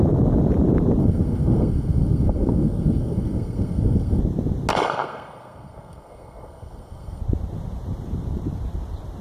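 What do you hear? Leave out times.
Ruger LCP II .380 pocket pistol fired in slow, aimed single shots.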